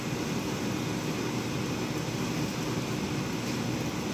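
Ninja AF161 air fryer running in air-fry mode: its fan gives a steady whir of white noise with a faint low hum under it.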